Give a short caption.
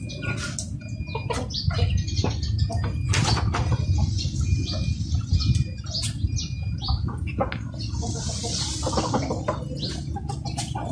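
Flock of chickens in a pen.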